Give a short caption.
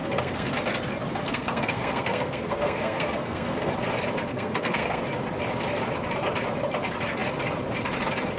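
New Holland 8060 combine harvester cutting barley.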